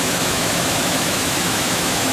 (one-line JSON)
{"title": "Cl. Barranquilla #53 - 108, Medellín, Aranjuez, Medellín, Antioquia, Colombia - Fuente UdeA", "date": "2022-09-02 13:48:00", "latitude": "6.27", "longitude": "-75.57", "altitude": "1464", "timezone": "America/Bogota"}